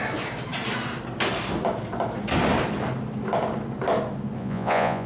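Plastic floorboard panel of a scooter being worked loose by hand: a series of hollow plastic knocks and clunks, the loudest about halfway through.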